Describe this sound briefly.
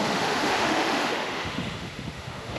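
Small waves breaking and washing up a sandy beach.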